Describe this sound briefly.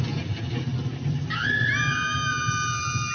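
Roosters crowing.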